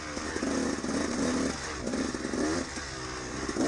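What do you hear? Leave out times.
A 2013 KTM 200XC-W's two-stroke single engine revving up and down over and over as the throttle is opened and closed, heard from on board the bike.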